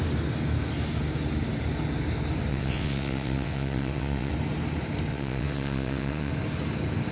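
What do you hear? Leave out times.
Diesel school bus engines idling and running steadily, with four short hisses of air from the buses' air brakes.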